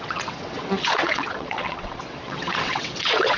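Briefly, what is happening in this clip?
Water splashing and dripping around a small paddled boat in a shallow channel.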